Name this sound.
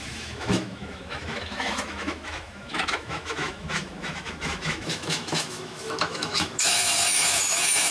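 power drill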